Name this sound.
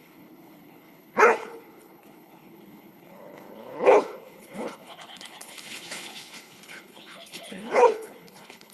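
dog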